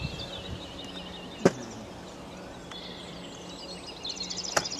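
Songbirds chirping and singing around the water, with a fast high trill starting about four seconds in. Two sharp clicks stand out, one a little over one and a half seconds in and one near the end.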